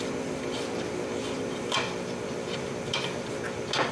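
A few sharp metal clicks from an Allen wrench working a set screw on the drill press head, three of them about a second apart, the first the loudest, over a faint steady hum.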